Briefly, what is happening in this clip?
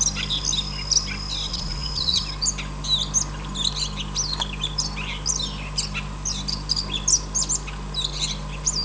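Bull-headed shrike calling: a long run of short, high chirps and twitters in irregular bursts.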